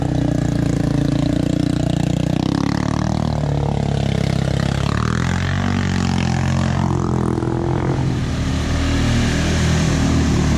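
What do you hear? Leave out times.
ATV engines revving hard while the quads churn through a deep mud hole, the engine pitch repeatedly rising and falling as the riders work the throttle.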